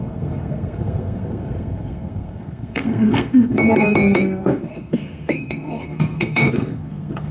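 A drinking glass clinking against other glassware or cutlery: a quick run of sharp clinks with a brief bright ring, starting about two and a half seconds in and stopping about a second before the end.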